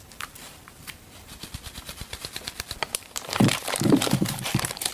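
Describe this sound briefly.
Steady hiss with a few faint taps.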